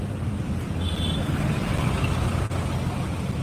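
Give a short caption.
Steady road traffic noise.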